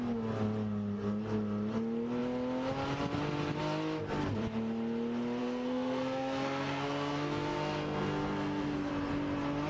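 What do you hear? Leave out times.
Race car engine heard from inside the cockpit, pulling hard on track.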